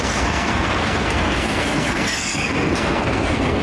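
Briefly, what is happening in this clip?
CSX intermodal train's flatcars, loaded with highway trailers, rolling past at speed: a steady, loud rumble and clatter of wheels on rail, with a faint high wheel squeal at times.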